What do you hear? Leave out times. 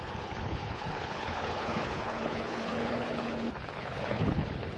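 Steady road and wind noise of a vehicle driving along a gravel road, heard through an open side window, with wind buffeting the microphone.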